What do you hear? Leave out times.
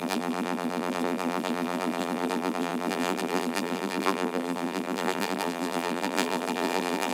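Simplex narrow-gauge locomotive's engine running with a fast, even beat.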